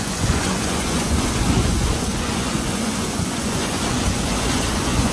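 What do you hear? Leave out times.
Heavy wind-driven rain falling in a steady hiss on a road and gravel.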